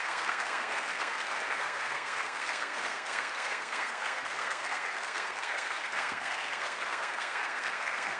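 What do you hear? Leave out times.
A large audience applauding steadily, many hands clapping at once.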